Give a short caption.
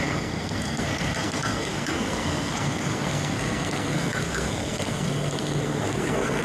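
Model Peter Witt streetcar running on its track: a steady hissing whir from the small motor and wheels, with many irregular sharp clicks and ticks as it rolls over the rails.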